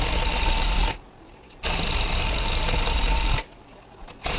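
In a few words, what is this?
tufting gun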